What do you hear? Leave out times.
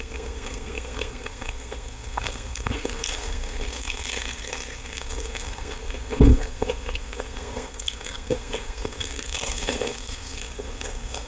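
Close-miked biting and chewing of a burrito coated in crushed Hot Cheetos, with crunching from the crispy coating and many small clicks throughout.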